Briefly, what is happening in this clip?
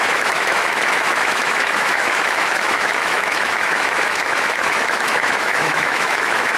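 Audience applauding: dense, even clapping that starts all at once and holds at a steady level.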